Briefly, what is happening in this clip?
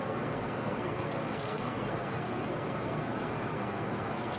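Aerosol can of Krylon silver metallic spray paint spraying onto water in a tub.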